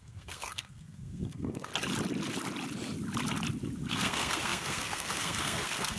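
Water splashing and sloshing as a plastic toy double-decker bus is swished back and forth through shallow muddy water to rinse off the mud. The splashing grows louder and busier about two seconds in.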